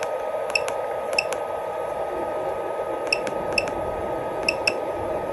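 Keypad of a portable ultrasound scanner beeping as its buttons are pressed: about ten short beeps with clicks, several in quick pairs, over a faint steady hum.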